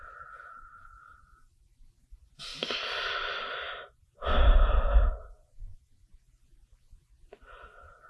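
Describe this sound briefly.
Human breathing heard close and loud.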